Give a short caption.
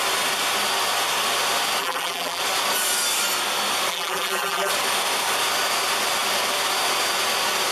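DeWalt table saw running steadily while pine strips are crosscut on a sled.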